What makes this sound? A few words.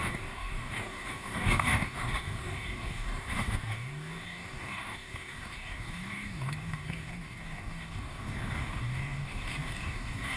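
skiing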